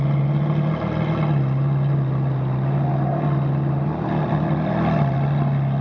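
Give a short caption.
Ferrari V8 idling with a steady low note that steps up and down.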